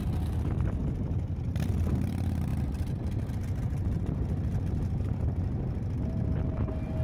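Road traffic on a bridge: a steady rumble of passing cars' engines and tyres. Near the end a single held tone sounds for about a second and a half.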